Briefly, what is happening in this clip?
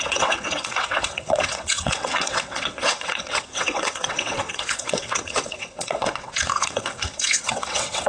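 Close-miked chewing and wet mouth sounds of eating steamed yellow stingray, with chopsticks clicking as they pick meat off a wooden board.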